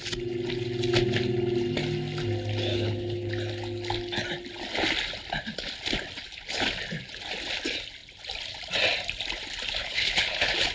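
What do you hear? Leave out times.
Water splashing and sloshing as two people wade and scramble out of a river onto the bank.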